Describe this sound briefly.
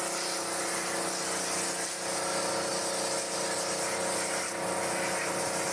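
High-pressure water pump of a mobile steam car washer running steadily with a hum, under the hiss of the water jet from the lance spraying a car.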